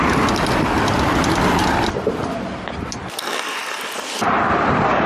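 Stunt scooter wheels rolling over rough, wet asphalt: a steady gritty rumble with small ticks from bumps in the surface. It thins out about two seconds in, drops lower around three and a half seconds, then comes back full near the end.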